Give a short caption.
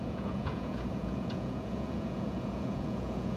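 Diesel engines of JCB backhoe loaders running steadily while digging. Now and then a sharp knock sounds as a bucket strikes the broken concrete slab and rubble.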